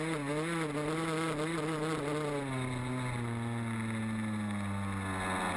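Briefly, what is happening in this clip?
Honda CR250R's single-cylinder two-stroke engine running as the dirt bike is ridden.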